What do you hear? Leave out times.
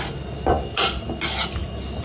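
Metal spoon stirring chicken drumsticks through a thick marinade in a bowl: the spoon clinks and scrapes against the bowl in irregular strokes, about eight in all.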